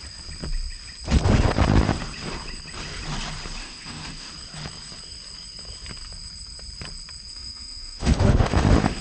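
Steady high-pitched chorus of night insects, broken twice by a loud, noisy burst about a second long, once a second or so in and again near the end.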